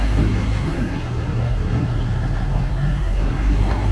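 Chevrolet Colorado ZR2 pickup's 2.7-litre turbo four-cylinder engine running at low revs as it crawls over rock: a steady low rumble, with a faint high whine that dips and rises in pitch.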